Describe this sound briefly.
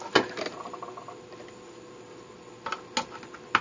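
Scattered light clicks and knocks of hands handling an opened CB radio's chassis and wiring while hooking it back up.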